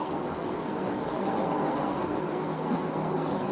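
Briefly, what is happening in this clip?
Graphite pencil shading on squared paper: a faint, continuous scratching rub of pencil lead on the page.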